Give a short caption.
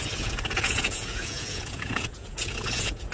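Hand file scraping back and forth over an ebony knife handle held in a bench vise, shaping the wood, in three bouts of quick strokes with short pauses between.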